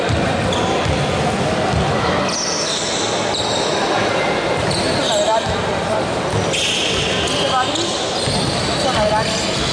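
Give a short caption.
A basketball being dribbled on a hardwood gym floor during play, with players and spectators calling out and shouting in the hall.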